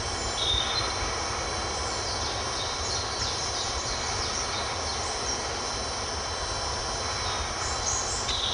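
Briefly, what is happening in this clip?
Spring woodland ambience.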